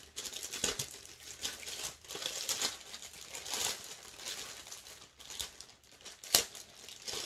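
Clear plastic packaging bag crinkling and rustling in the hands as a canvas pencil case is slid out of it, with one sharp snap about six seconds in.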